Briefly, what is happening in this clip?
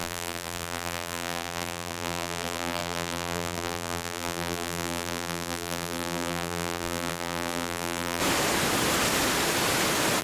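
A rushing, surf-like noise from the sound installation that swells and ebbs slowly, with a few faint clicks.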